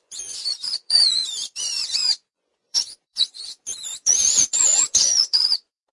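Rats squeaking: a string of short, high-pitched squeaks with wavering pitch, coming in bursts with brief gaps and stopping about five and a half seconds in.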